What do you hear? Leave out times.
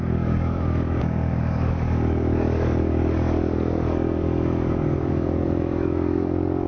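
Motorcycle engine running under the rider while lane splitting between cars, over wind rush.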